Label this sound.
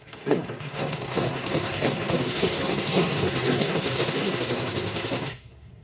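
sewing machine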